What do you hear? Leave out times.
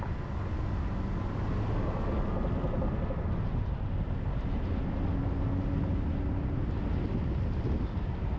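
Car driving on an unsealed dirt road: a steady low rumble of tyres and engine, with the engine pitch shifting a couple of times.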